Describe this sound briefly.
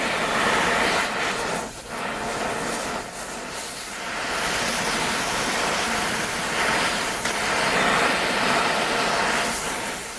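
Gas welding torch flame hissing steadily as it heats a steel tube on a bracket.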